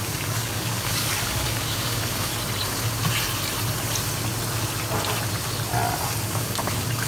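Beef shank chunks in a thick spice paste simmering and bubbling in a nonstick wok while a plastic spatula stirs and scrapes them, over a steady low hum. A sharp click of a utensil against the pan near the end.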